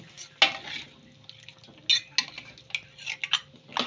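A spatula stirring seafood in a thick sauce in a wok, with irregular scrapes and knocks against the pan.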